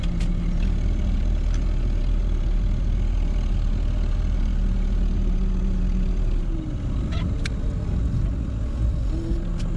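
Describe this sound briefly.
Tractor engine running and working under load, heard from inside the cab, its pitch rising and falling several times, with a few short clicks and knocks.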